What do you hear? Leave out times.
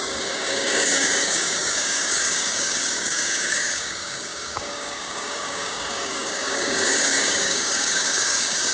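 N scale model train running on its track, Amtrak Superliner passenger cars rolling by with a high, steady hiss of metal wheels and drive.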